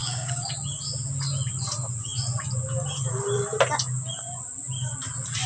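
Small birds chirping in quick, repeated short calls over a steady low hum and a steady high hiss, with sharp clicks about three and a half and five seconds in.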